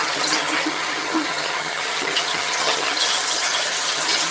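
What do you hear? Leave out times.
Bathroom sink faucet running into the basin, the stream splashing unevenly as hands work water through a kitten's wet fur, the hiss swelling and easing as the hands move in and out of the flow.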